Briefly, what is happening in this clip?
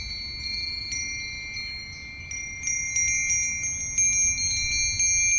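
Five Japanese fūrin wind chimes, among them Myochin iron fire-chopstick chimes, Nanbu ironware bells, a Nousaku chime and a sanukite stone chime, ringing together in the breeze. Frequent light strikes keep several high, long-ringing tones sounding over one another.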